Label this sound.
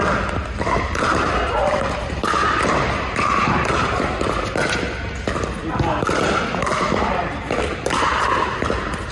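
pickleball paddle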